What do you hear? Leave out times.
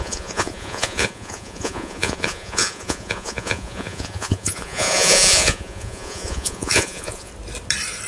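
Metal fork clinking and scraping against a ceramic plate while mixing and twirling masala Maggi noodles.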